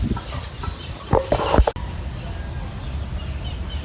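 A chicken clucking a few short times about one and a half seconds in. After that, a steady high-pitched insect drone.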